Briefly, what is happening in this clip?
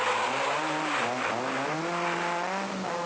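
Renault Clio Maxi Kit Car's four-cylinder rally engine at high revs as the car drives through and past. The pitch climbs in several steps with gear changes, holds.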